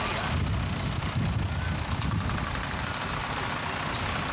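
Vintage farm tractor engines running as the tractors drive slowly past, a low steady rumble with a quick, even ticking clatter for a second or so in the middle.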